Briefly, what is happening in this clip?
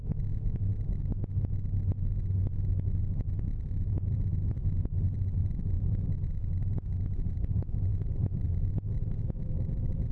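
Steady road and engine noise inside a car's cabin cruising on a motorway at about 120 km/h: a loud, even low rumble with frequent faint ticks.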